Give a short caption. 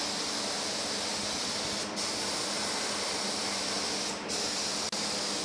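Air-fed gravity-feed spray gun spraying etching primer: a steady hiss in passes, broken by short gaps where the trigger is released between strokes.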